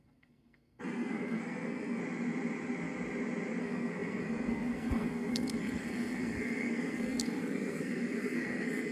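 White noise machine switched on: a short click, then a steady hiss that starts abruptly about half a second in and holds evenly.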